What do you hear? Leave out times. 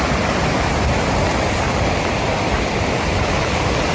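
Ocean surf breaking and washing onto a sandy beach, a steady roar of rough sea with wind gusting on the microphone as an uneven low rumble.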